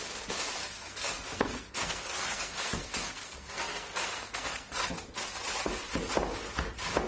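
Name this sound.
aluminium foil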